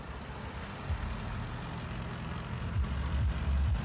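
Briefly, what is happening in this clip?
Small boat motor on a catamaran running at a steady pitch.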